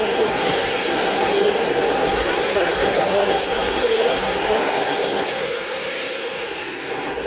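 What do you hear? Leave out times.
Vacuum cleaner running with a steady drone and whine.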